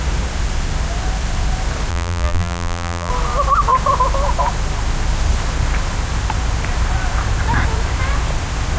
Train Passing By Medium Speed R to L Night Amb Fireworks Children
Multiple takes of a train passing by.
Field-Recording, Locomotive, Railway, Stereo, Train